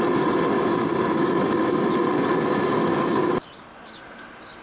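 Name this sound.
noise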